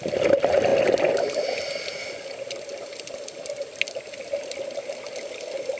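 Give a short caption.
Scuba diver breathing through a regulator underwater.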